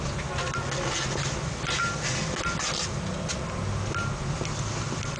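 Kittens play-fighting on upholstery and cardboard: irregular light clicks and scratches from their claws and scrabbling paws, about two or three a second, over a low steady hum.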